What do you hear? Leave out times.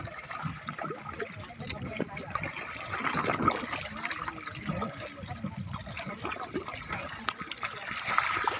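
Seawater sloshing and splashing around a bamboo raft as a fishing net is hauled in by hand and worked in the water, with people's voices talking now and then.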